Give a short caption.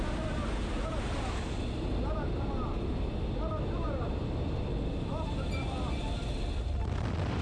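Jump-plane engine droning steadily inside the cabin.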